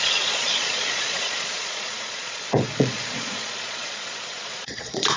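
Soy sauce sizzling on a hot cast-iron skillet around a block of thick-fried tofu, the sizzle slowly dying down. Two knocks just under halfway through as bottles are set down on the wooden table, then a sharp crack and brief fizz near the end as a beer can is opened.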